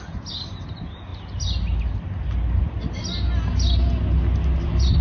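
A songbird chirping over and over, short falling chirps about once a second, over a low rumble that grows louder from about halfway in.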